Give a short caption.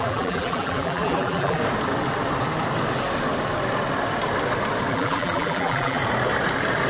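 Diesel engine sound from a sound-fitted model Class 37 locomotive running on a layout, over a steady background of hall noise.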